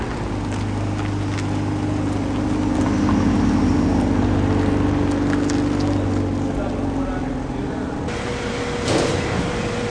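A car engine running at a low, steady speed, swelling in the middle and then fading. Near the end it gives way to a steady hum and a brief rattle.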